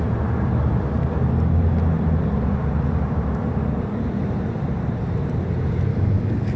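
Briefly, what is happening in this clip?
A steady low rumble.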